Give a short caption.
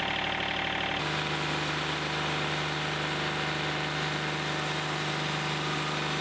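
Wood-Mizer LT40 Wide sawmill engine running steadily.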